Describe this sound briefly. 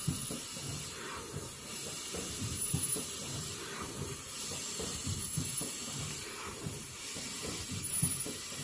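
Richpeace automatic foldable KN95 mask production line running: a steady mechanical hiss and rattle.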